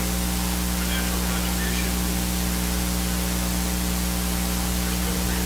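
Steady electrical mains hum with hiss: a low, even buzz with several steady tones stacked above it.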